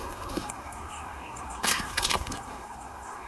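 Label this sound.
rifle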